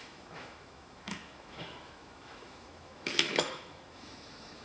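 A few light metallic clinks and knocks of tools and small engine parts being handled and set down, with the loudest cluster a little after three seconds in.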